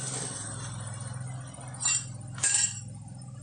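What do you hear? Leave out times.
Cotton candy machine's electric motor running steadily with a low hum, spinning the head. Several sharp clinks and knocks of things being handled come on top.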